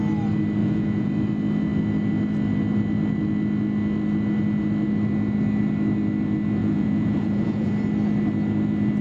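Boeing 747-400 jet engines and airflow heard inside the passenger cabin as a steady drone, with a deep hum and a thin high whine held level throughout.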